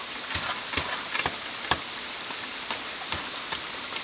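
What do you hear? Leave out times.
Knife cutting and shaving a bamboo pole.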